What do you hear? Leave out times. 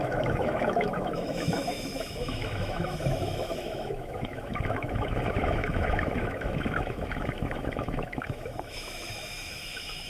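Scuba diver breathing through a regulator underwater.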